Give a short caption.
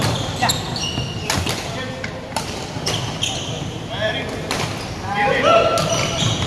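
Badminton doubles play in a large sports hall: sharp racket strikes on the shuttlecock and short squeaks of court shoes on the wooden floor, with indistinct voices in the background.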